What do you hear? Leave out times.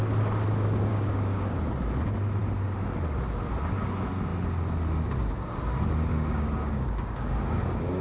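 Honda CBR1100XX Blackbird's inline-four engine running under way.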